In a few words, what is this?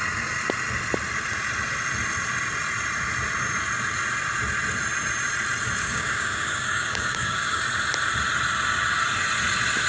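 engine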